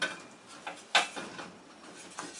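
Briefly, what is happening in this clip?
Scattered metallic clinks and knocks of small engine parts and hand tools being handled during reassembly.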